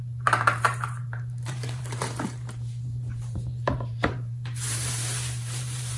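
A plastic salt bag crinkles as salt is poured into a metal measuring cup. About three and a half seconds in, a plastic cutting board is set down on a stone countertop with two knocks, and near the end an even hiss of rustling follows. A steady low hum runs underneath.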